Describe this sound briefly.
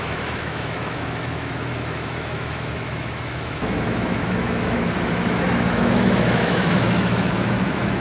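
The diesel engine of a mobile crane running steadily.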